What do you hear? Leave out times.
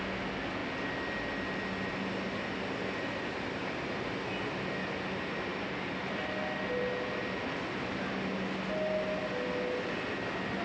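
New York City subway train on the 3 line running at the station platform.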